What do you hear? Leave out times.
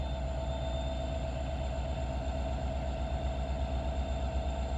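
EMD 710 diesel engine of a BNSF SD70ACe locomotive idling steadily shortly after a cold start: an even low drone with a constant higher hum, no change in speed.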